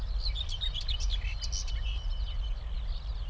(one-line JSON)
{"title": "Tempelhofer Feld, Berlin, Deutschland - morning ambience /w Common whitethroat", "date": "2022-05-06 08:25:00", "description": "spring morning ambience at former Tempelhof airport, a Common whitethroat (Dorngrasmücke, Curruca communis) calling nearby, a Nightingale in a distance, Skylarks and others too.\n(Sony PCM D50, Primo EM272)", "latitude": "52.48", "longitude": "13.41", "altitude": "41", "timezone": "Europe/Berlin"}